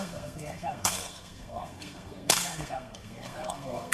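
Sepak takraw ball being kicked, three sharp smacks about a second apart during a rally.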